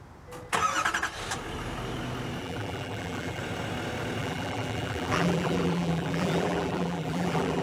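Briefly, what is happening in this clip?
Clicks and a short chime.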